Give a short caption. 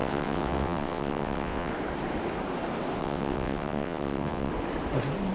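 Ocean surf washing on the shore.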